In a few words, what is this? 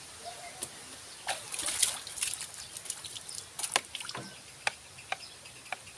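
water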